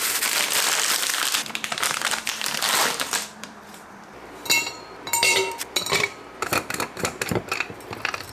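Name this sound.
plastic bag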